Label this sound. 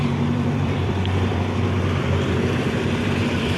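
backhoe loader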